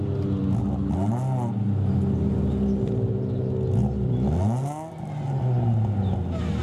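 Rally hatchback's engine running at a steady fast idle and revved up and back down twice, about a second in and again around four to five seconds in, while the car sits stuck in the hairpin.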